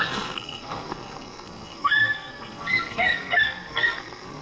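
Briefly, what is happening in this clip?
Beagle hounds yipping in short, high yelps while trailing a rabbit's scent.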